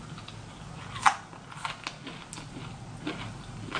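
A person biting and chewing crispy fried food, with several sharp crunches, the loudest a little over a second in.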